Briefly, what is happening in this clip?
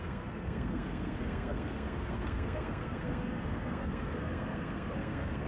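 City road traffic: a steady wash of passing cars and engines, with people talking in the background.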